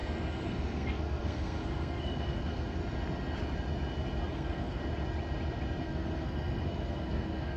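Approaching diesel freight locomotives of a Union Pacific train, running with a steady low rumble and hum.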